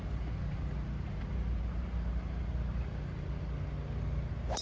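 Golf driver striking a teed ball: a single sharp crack near the end, over a steady low background rumble.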